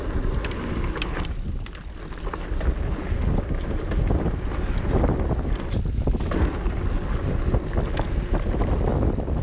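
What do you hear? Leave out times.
Wind rushing over the on-bike camera microphone and the fat tyres of a Trek Farley EX 8 fatbike rolling down a dirt trail, a steady rumble with many sharp clicks and rattles as the bike goes over bumps.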